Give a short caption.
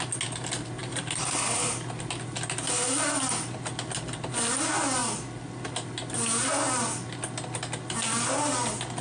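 Typing on a computer keyboard: quick, irregular key clicks.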